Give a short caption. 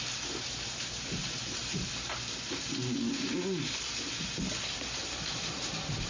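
Hard corn taco shell being crunched and chewed, with scattered crisp cracks over a steady hiss.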